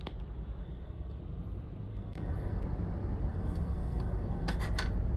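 Steady road noise of a moving car heard from inside the cabin: a continuous low rumble from engine and tyres, with a few brief sharp sounds near the end.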